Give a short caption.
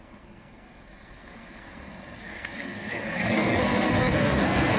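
Ocean surf on a beach.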